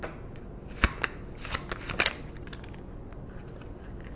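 Tarot cards being handled and shuffled, giving a quick run of crisp snaps and clicks about a second in, then a few lighter ones.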